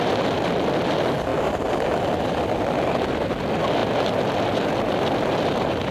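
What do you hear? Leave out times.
Steady rush of wind on the microphone mixed with tyre and road noise from a moving vehicle, even throughout with no clear engine note.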